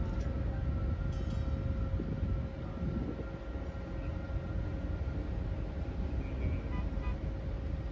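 Steady low rumble of machinery with a constant mid-pitched hum held throughout, and a few faint clicks.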